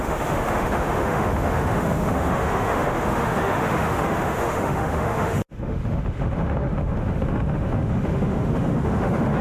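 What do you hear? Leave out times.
A moving motor vehicle's engine and road noise, a steady dense rumble with the rush of travel, broken by two brief dropouts where the recording is cut.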